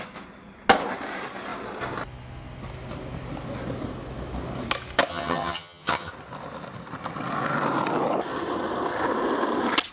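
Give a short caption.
Skateboard wheels rolling on concrete and asphalt, with several sharp clacks of the board popping, landing and hitting the ground as tricks are missed.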